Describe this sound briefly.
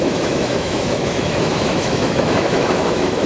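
Covered hopper cars of a freight train rolling past at trackside: a steady rumble and clatter of steel wheels on the rails.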